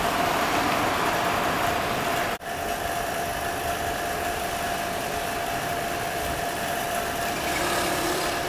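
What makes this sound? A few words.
traffic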